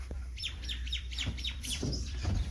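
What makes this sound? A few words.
bull cart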